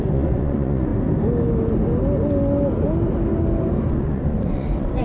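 Steady low road and engine rumble heard inside a moving car's cabin. A faint voice comes in briefly in the middle.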